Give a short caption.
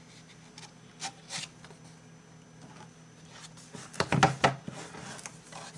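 A hardcover comic book being handled: a couple of light clicks.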